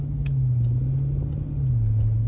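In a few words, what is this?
car engine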